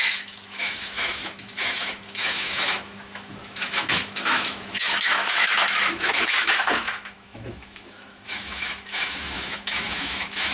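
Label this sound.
spray paint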